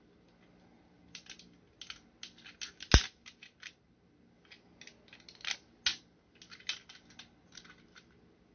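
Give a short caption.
Hard plastic parts of a DX Engine-Oh combining robot toy clicking and snapping as its vehicle pieces are handled and locked into place. Irregular light clicks.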